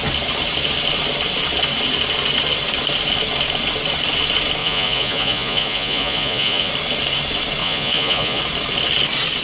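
Steady hiss from a gas-fired Stuart 501 model steam boiler at about 25 psi. Near the end a louder hiss starts as steam begins to blow through the regulator into the Stuart S50 mill engine, clearing its steam passage.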